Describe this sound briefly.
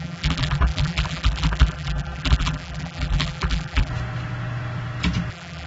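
Typing on a computer keyboard.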